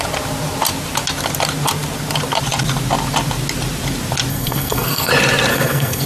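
Small metal parts of a Renault 4 GTL's Ducellier distributor clicking and ticking irregularly as fingers fit the vacuum advance unit's toothed gear into place. From about five seconds in, a steady scraping rub of metal on metal.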